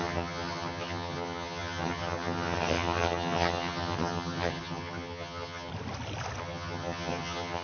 Audible signal Hurtigruten ship.
Звуковой сигнал круизного лайнера компании Hurtigruten. Заходя в порт, судно подаёт звуковой сигнал, который громогласным эхом разноситься над фьордом. Это длинная запись (более 17 мин), начинается со звукового сигнала судна, затем идёт лёгкий плеск волн. Примерно на 5-й минуте до берега доходят большие волны от судна «Хуртигрутен». В течении 10 минут на берег накатывают волны, и к концу записи снова воцаряется штиль.